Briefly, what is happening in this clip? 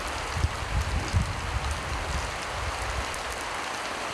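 Heavy rain falling steadily.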